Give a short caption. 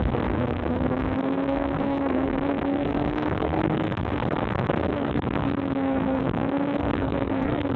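Motorcycle engine running at road speed, its pitch rising and falling smoothly with the throttle, over a steady rushing noise.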